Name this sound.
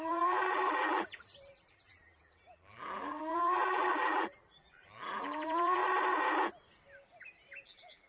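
cow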